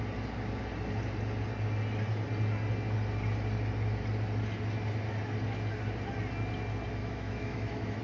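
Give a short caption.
A steady low hum over an even background hiss, unchanging throughout.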